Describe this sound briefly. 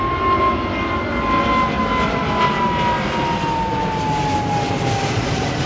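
Twin-engine jet airliner climbing out overhead just after takeoff: a steady jet engine roar with a whining tone that slowly falls in pitch as the aircraft passes and draws away.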